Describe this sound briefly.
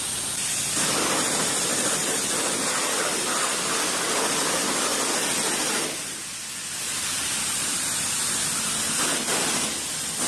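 Pressure washer jet spraying mud off a 1/5-scale gas RC buggy and onto a concrete floor: a steady hissing rush of water.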